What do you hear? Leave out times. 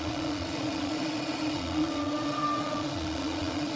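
CNC router spindle running at speed while its bit routes a floral groove into a solid wood door panel: a steady high hum under a rough cutting hiss.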